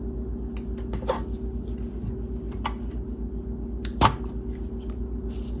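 A few light clicks and knocks from soldering tools and a circuit board being handled during desoldering, the loudest about four seconds in, over a steady low hum.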